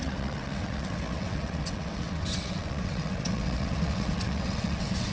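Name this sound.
freight train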